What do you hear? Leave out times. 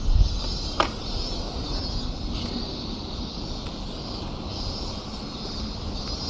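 Outdoor ambience: wind rumbling on the microphone in irregular gusts over a steady high-pitched hiss.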